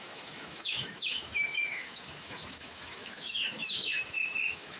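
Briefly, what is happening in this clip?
Looped ambient birdsong.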